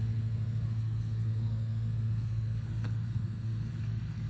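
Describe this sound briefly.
An engine idling steadily nearby, a constant low hum with no revving.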